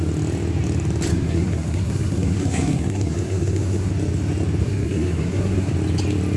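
A motorcycle engine runs steadily at idle close by, a low, even drone with a fast pulsing beat.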